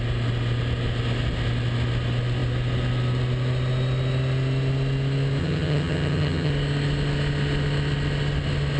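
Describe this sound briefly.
Motorcycle engine running at a steady cruise.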